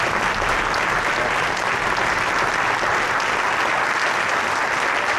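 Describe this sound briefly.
A concert hall audience applauds.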